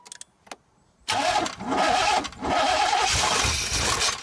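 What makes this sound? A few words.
car engine starter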